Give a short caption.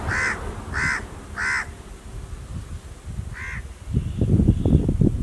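A crow cawing.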